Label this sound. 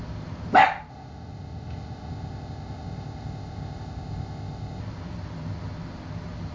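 dog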